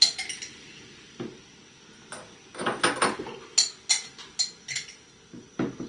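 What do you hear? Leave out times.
Cutlery clinking and scraping against a bowl and small jars as the last of a thick paste is spooned out.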